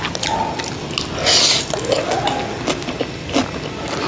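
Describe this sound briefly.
Close-up eating sounds of a person eating black bean noodles.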